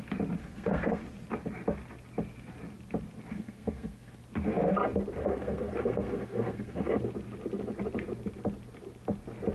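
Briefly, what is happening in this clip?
Fabric ribbon rustling and being pulled as a bow is tied and adjusted by hand, with irregular taps and knocks.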